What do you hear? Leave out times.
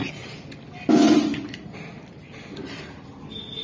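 Noodles being eaten with a metal fork: small clicks of the fork on the plate and mouth sounds of chewing and slurping.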